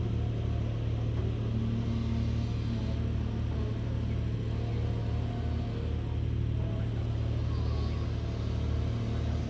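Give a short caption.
Cat 340D2 L hydraulic excavator working: its diesel engine runs steadily under load, with a whine that rises and falls as the boom and bucket move.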